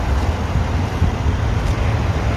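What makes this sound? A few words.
car engine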